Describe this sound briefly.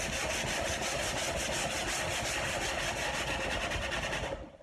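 Coarse-grit sandpaper rubbed by hand over an old wooden tabletop in fast, even back-and-forth strokes, scraping off layers of dirt and discoloured finish.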